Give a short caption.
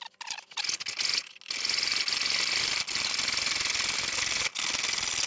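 Hacksaw sawing through light-gauge steel unistrut channel.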